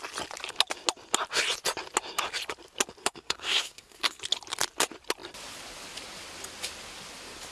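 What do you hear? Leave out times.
Close-up eating sounds of cooked chicken being chewed and torn by hand: a rapid, uneven run of wet clicks, lip smacks and tearing.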